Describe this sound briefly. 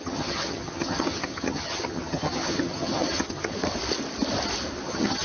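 Person wading through floodwater, the water sloshing and splashing irregularly with each step.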